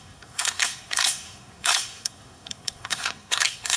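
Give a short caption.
A string of about nine sharp mechanical clicks, several in quick pairs, from handling a Pointer FT4 semi-automatic shotgun.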